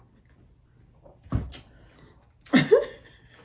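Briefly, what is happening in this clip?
Lobster tail shells being pulled and cracked apart by hand, with faint small crackles and clicks.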